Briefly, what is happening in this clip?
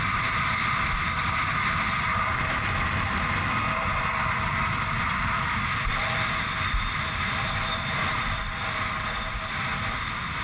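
Wind buffeting the microphone of a body-worn action camera: a steady, loud rushing and rumbling, with a couple of faint knocks.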